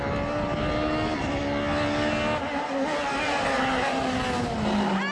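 Sports prototype race car engine heard at racing speed as the car comes up the hill. Its note falls slowly in pitch over several seconds, then about a second before the end jumps sharply to a high, loud note as the car comes past close by.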